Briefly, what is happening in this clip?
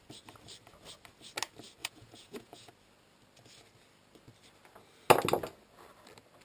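Power drill boring a hole through the black plastic pump tube, running steadily.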